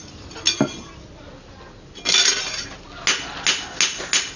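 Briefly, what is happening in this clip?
Irregular sharp metallic clinks and taps of steel on steel, in short runs with pauses: tongs, iron rods and a leaf-spring cleaver blank knocking against a steel post anvil.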